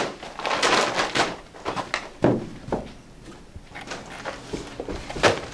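Rustling of a paper gift bag being swung, then scattered knocks and thuds as things are handled on a wooden counter, the sharpest knock about five seconds in.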